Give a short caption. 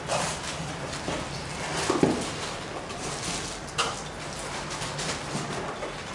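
A long cardboard packing box and a plastic-wrapped roll of projection-screen fabric being handled: rustling with a few scattered knocks.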